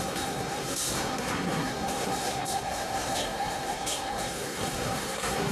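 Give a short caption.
Metal cooking spoons and spatulas clinking and knocking, with plastic sleeves and cardboard boxes rustling as they are handled and packed, over a steady hum.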